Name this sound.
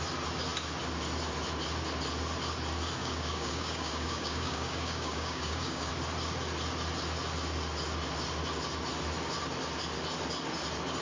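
car engine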